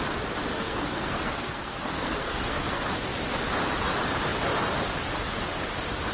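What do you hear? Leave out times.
Steady rush of airflow over the microphone of a camera mounted on a flying RC model plane, an even hiss-and-rumble with no clear motor tone.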